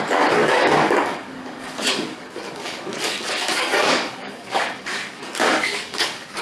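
A cardboard box being cut open with a knife: the blade scrapes and saws through the packing tape and cardboard, and the flaps rub and scrape as they are pulled apart. There are two sharp clicks, about four and five and a half seconds in.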